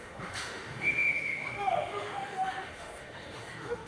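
Hockey referee's whistle blown once, a single steady blast of just under a second about a second in, over voices and chatter in the rink. A sharp knock comes just before it.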